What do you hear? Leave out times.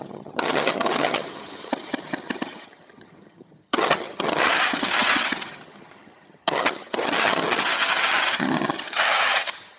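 A 164-shot compound firework cake firing in volleys.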